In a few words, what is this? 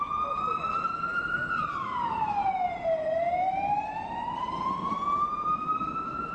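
siren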